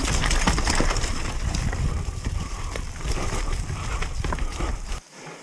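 Mountain bike clattering and rattling over rough trail, with a dense run of knocks and clicks over a heavy low rumble of wind on the microphone. About five seconds in, the rumble cuts off suddenly and the sound turns much quieter.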